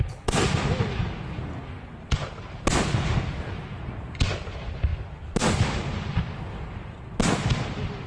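Aerial fireworks going off at close range: about seven sharp bangs, unevenly spaced a second or two apart. The louder bangs each trail off in a long fading hiss.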